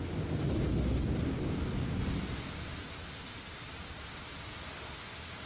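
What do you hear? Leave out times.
Steady rain falling throughout.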